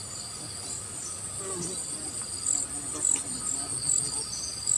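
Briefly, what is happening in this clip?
Insects chirping steadily in grass.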